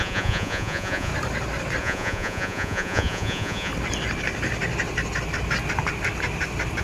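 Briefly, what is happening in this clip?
Chow chow puppies panting after play, in rhythmic stretches.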